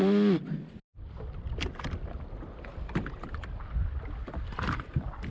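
Small waves lapping against the hull of a small fishing boat, with scattered light knocks and ticks. A short loud vocal exclamation comes at the very start, and the sound drops out for a moment about half a second in.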